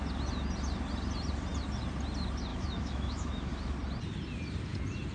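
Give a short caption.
Dawn chorus of small birds, many quick high chirps overlapping, over a steady low rumble.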